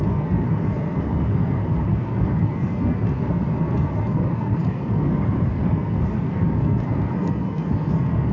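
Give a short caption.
Steady cabin noise of a Boeing 737-900 airliner in flight, heard from a window seat: a deep, even rumble of the CFM56 jet engines and rushing air, with a faint steady high tone above it.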